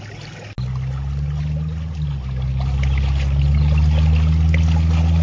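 Pool water trickling and lapping over a steady low hum that starts abruptly about half a second in.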